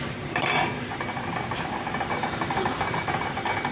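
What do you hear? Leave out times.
Metal knocks and clinks of a stainless-steel saucepan and utensils being handled on the cooker.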